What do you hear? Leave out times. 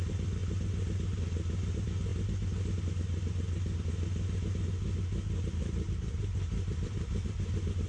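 Twin-turbo Nissan 350Z's 3.5-litre V6 cold-starting, heard close at the exhaust tips.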